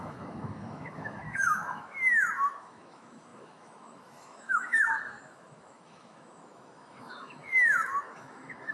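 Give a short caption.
Black-naped oriole calling.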